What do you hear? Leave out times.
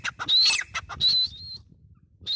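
Gray francolin calling.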